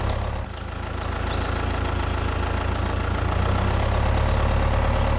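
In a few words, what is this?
tractor engine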